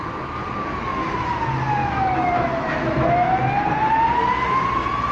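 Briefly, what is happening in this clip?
Emergency-vehicle siren wailing.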